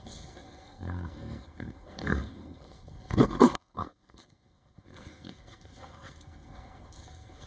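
Feral hogs grunting inside a trap pen, in short bursts a second or so apart, loudest just before three and a half seconds in as one hog charges toward the panel. The sound then drops out for about a second before quieter grunting resumes.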